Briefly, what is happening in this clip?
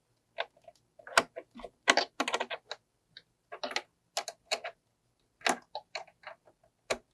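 Screwdriver and hands working on the plastic case and chassis of an old portable Sony TV during disassembly.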